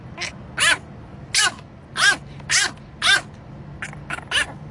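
French bulldog puppy yelping in a string of short, high-pitched calls that rise and fall in pitch, about two a second, turning fainter near the end.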